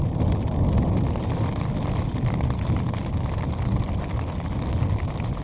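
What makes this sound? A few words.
rain on tent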